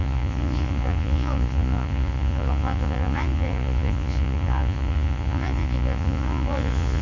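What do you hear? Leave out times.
Car cabin noise while driving on an unpaved road.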